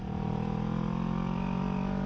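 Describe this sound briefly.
Kawasaki Ninja 650 parallel-twin motorcycle engine running steadily under way.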